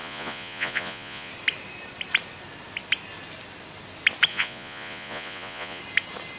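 Two-week-old lovebird chick giving short, high squeaky peeps, about a dozen scattered through, including a quick run of three about four seconds in.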